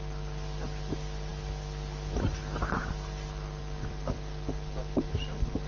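Steady electrical mains hum from the sound system, with scattered knocks and rustles of a microphone being handled and passed along, the loudest about two seconds in and again near the end.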